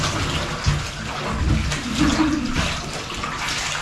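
Water sloshing and splashing in irregular surges as muddy, bog-stained hiking clothes are washed by hand.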